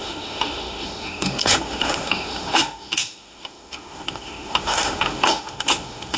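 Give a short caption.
Irregular sharp metallic clicks and knocks of a spanner and engine parts being handled on the exposed gearshift mechanism of an open Gilera Smash 110 motorcycle engine.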